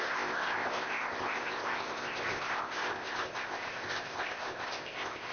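Audience applauding, many people clapping at once in a steady, dense patter.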